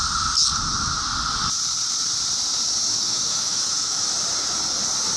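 Chorus of Brood X periodical cicadas singing in the trees: a loud, continuous drone with a lower hum and a higher hiss-like buzz. A brief louder high burst cuts in about half a second in.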